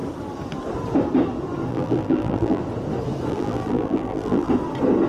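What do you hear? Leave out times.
Running noise of a JR East E233-1000 series commuter train heard from the cab of its unpowered lead car: steel wheels rolling and clattering over rail joints, with no traction motor sound.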